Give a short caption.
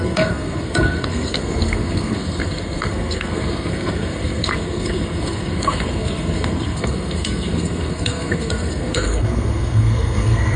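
Metal spoon stirring cornflour slurry in a ceramic bowl, with scattered light clinks of the spoon against the bowl.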